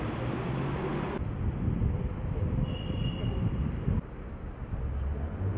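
A steady low rumble of vehicle engine and road noise with a faint hum in it. The background changes abruptly twice, and a brief high beep comes about three seconds in.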